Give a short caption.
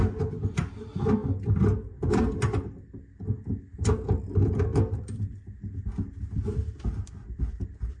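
Channel-lock pliers tightening the locknut of a kitchen sink basket strainer, with irregular metallic clicks and scrapes over low knocking and handling rumble.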